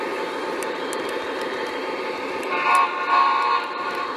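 Lionel Conrail SD80 O-gauge model diesel locomotive running on track with a steady hum and light clicks. About two and a half seconds in, its onboard sound system sounds the diesel horn in two short blasts.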